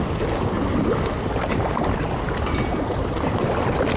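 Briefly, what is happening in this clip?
Steady watery rushing like the sea.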